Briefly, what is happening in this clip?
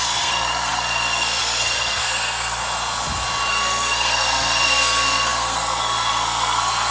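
Small kerosene turbine engine of a Whiplash 700 RC helicopter running with a steady high whine over the rush of its spinning rotor blades as the model lifts off and flies.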